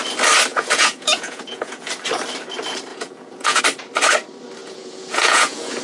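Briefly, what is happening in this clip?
Cordless drill with a step drill bit running in a series of short trigger bursts, boring out a hole in a plastic tank lid.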